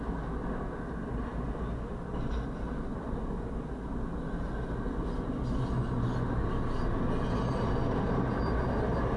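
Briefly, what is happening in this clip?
Double-stack intermodal freight train rolling past, a steady rumble of wheels on rail heard muffled from inside a stopped vehicle.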